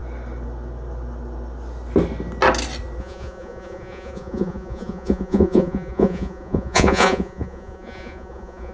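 Kitchen clatter of a knife and a drinking glass on a countertop while a lime is cut and put in the glass: two sharp knocks about one and a half to two and a half seconds in, a run of softer taps in the middle, and a louder clatter near the end.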